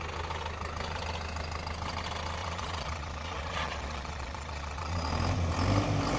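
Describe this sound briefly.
Tractor diesel engine running steadily.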